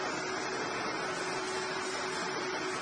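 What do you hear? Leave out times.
Steel wire drawing machine running at a steady speed: a continuous mechanical hum with a steady whining tone in it.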